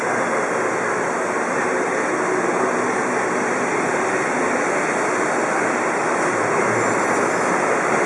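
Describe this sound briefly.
Cobrasma Frota C metro train pulling out of the station and accelerating away, a steady rumble of traction motors and wheels on rail.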